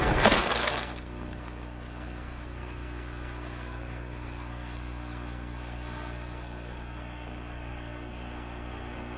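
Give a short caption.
Onboard camera audio of an electric RC plane: motor and propeller noise with wind rush.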